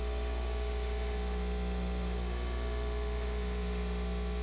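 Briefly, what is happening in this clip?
Steady electrical mains hum with a buzz, holding one pitch and level.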